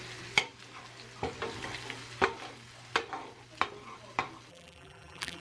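Scrambled eggs, chicken strips and sausage sizzling in a stainless steel frying pan, with a spatula scraping and knocking against the pan bottom about once a second.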